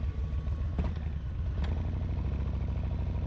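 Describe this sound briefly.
2022 Harley-Davidson Low Rider S's Milwaukee-Eight 117 V-twin running at a steady cruise.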